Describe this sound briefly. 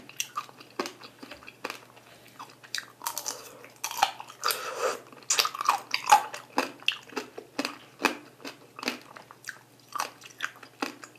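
Chewing and crunching of sugar-glazed tangerine tanghulu: the hard candy shell cracks in many irregular sharp crackles, in clusters with short lulls between bites.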